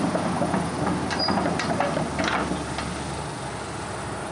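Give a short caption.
Komatsu PC200LC-7 excavator's turbo diesel engine running steadily.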